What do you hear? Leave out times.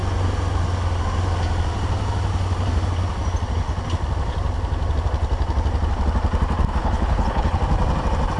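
Dual-sport motorcycle engine running while riding a dirt road, heard through a bike-mounted camera with heavy low wind rumble on the microphone.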